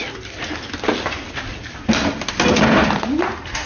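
Rustling and clattering of packaging and plastic bar clamps being handled, louder from about halfway through, with a short pitched sound that may be a voice a little after three seconds.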